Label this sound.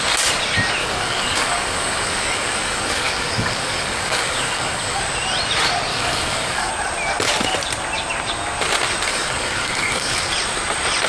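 gourd harvesting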